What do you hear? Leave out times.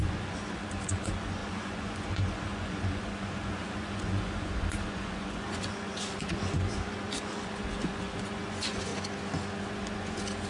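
Small plastic building bricks clicking and snapping as they are pressed together and fitted by hand: irregular sharp clicks, a few of them louder snaps, over a faint steady hum.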